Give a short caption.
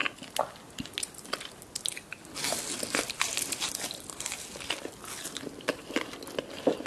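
A person chewing food close to the microphone, with many quick, irregular mouth clicks.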